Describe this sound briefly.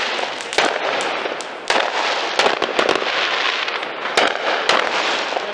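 Fireworks and firecrackers going off all around: frequent sharp bangs, some in quick clusters, over a dense, continuous crackle of more distant ones.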